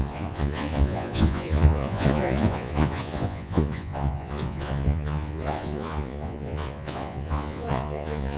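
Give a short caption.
Hoofbeats of a horse moving over arena sand: a continuing run of dull low thuds.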